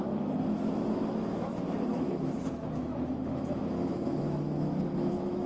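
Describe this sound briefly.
Inside a Mercedes-Benz Citaro G C2 NGT articulated natural-gas city bus under way.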